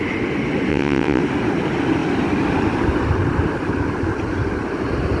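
Surf breaking and washing over a rocky reef flat at low tide: a steady rush of waves, with wind buffeting the microphone as a fluctuating low rumble.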